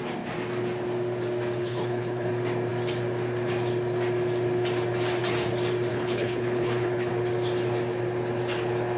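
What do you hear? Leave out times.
Craftsman half-horsepower chain-drive garage door opener running as it closes the door.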